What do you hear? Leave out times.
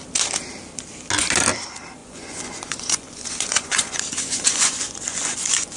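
Hands tearing and crinkling packaging to open a mailed package, in intermittent rustles and small clicks.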